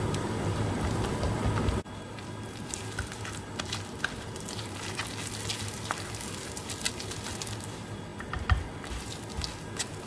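Red silicone whisk stirring flour into a thick sour cream pancake batter in a bowl: faint, soft squishing with scattered small taps of the whisk against the bowl.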